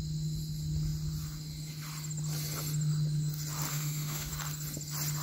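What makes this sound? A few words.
footsteps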